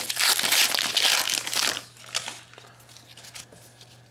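A baseball card pack's wrapper being torn open and crinkled in the hands, a dense crackling rustle for about three seconds, then a few light rustles as it dies down.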